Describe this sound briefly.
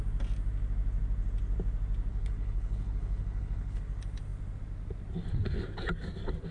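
An engine running steadily with a fast, even low pulse.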